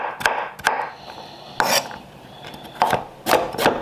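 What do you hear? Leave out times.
A square-bladed knife chopping carrots on a wooden cutting board, each cut a sharp knock of the blade on the wood.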